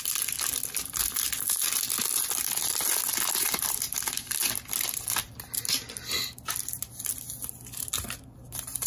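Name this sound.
cellophane wrapper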